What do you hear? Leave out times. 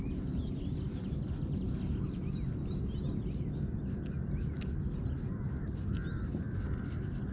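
Birds calling in short repeated chirps over a steady low rumble, with a few sharp clicks.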